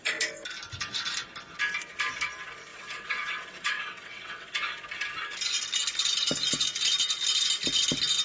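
Painted parts of a model excavator being handled and fitted by hand: a run of small clicks, knocks and rattles, growing busier and louder over the last few seconds.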